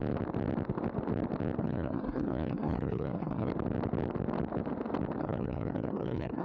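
Wind rushing over the microphone of a camera on a moving bicycle, a loud steady rush with many small clicks and knocks through it.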